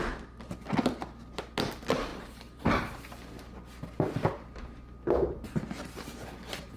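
Cardboard shipping box being opened and unpacked by hand: irregular knocks, scrapes and rustles of cardboard and packaging.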